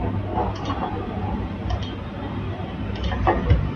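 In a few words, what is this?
keyboard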